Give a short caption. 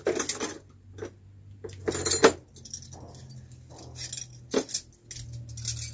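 Metal hand tools clinking and rattling in irregular clusters of sharp clicks and clanks: someone rummaging through tools for an 11 mm socket.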